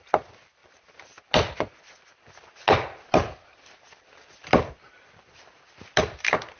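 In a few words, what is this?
axe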